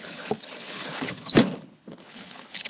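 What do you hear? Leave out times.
Plastic packaging crinkling and rustling as it is handled, with the cardboard box being moved about.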